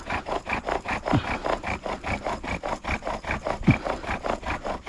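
Bow drill: the wooden spindle spun by a back-and-forth bow, grinding in the socket of a wooden fireboard with a rhythmic rasp of wood on wood, about five strokes a second, with two short falling squeaks. It cuts off suddenly near the end.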